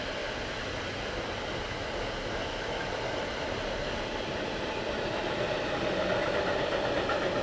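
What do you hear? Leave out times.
Train running past on the line.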